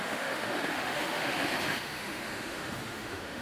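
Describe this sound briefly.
A small car driving slowly past on a paved street.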